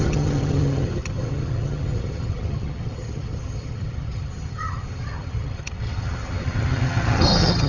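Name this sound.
vehicle engine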